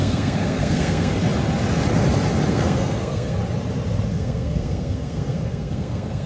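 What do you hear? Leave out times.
Ocean surf breaking over lava-rock boulders.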